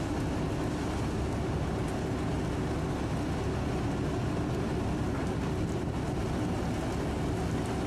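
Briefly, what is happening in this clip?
Steady, loud rumble and hiss of a fishing trawler's engines and deck machinery, unbroken throughout.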